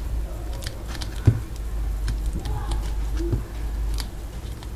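Soft scattered clicks and rubbing from hands working a rubber 1/10 short-course RC tyre on its plastic wheel while superglue is applied, with a small knock about one and a half seconds in, over a faint low hum.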